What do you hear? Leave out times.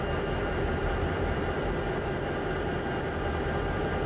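Reading & Northern EMD diesel locomotives, led by a GP39RN, running as they roll slowly past: a steady engine drone with several held tones.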